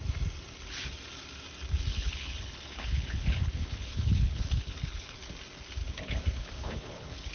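Sauce-basted chicken quarters sizzling on a charcoal Weber kettle grill as barbecue sauce is brushed on, a steady hiss with irregular low rumbles underneath.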